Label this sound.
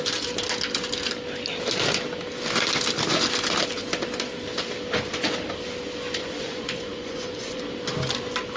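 potato chips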